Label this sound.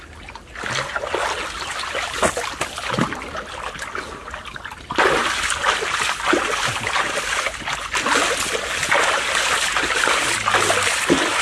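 water splashing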